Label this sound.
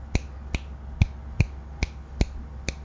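finger snapping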